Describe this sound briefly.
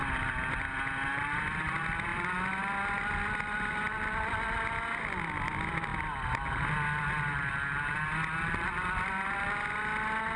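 IAME X30 125cc two-stroke kart engine at racing pace, heard onboard. The pitch climbs steadily along the straights and drops sharply into the corners.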